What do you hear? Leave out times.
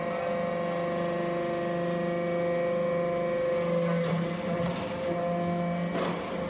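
Hydraulic metal briquetting press running, its hydraulic power unit giving a steady hum. Over it come scattered metal knocks and clanks as briquettes are pressed and pushed out.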